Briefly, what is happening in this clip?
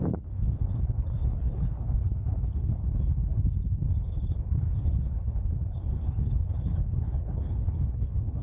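Airflow rushing over the microphone in flight under a paraglider, with a run of short, high pitched beeps of uneven spacing over it, typical of a variometer signalling lift.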